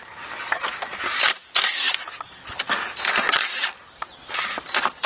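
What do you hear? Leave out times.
Socket ratchet clicking in short runs as engine bolts are backed out one by one, with sharp metal clicks and clinks in between as bolts and tools are handled and set down.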